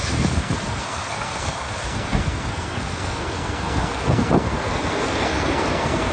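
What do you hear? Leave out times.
Trains rolling past close by on the Gotthard line: steel wheels running on the rails with occasional clacks, and wind buffeting the microphone.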